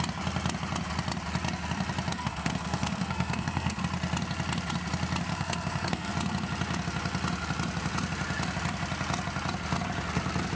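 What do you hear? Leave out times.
Harley-Davidson Knucklehead V-twin engine idling steadily in a custom chopper.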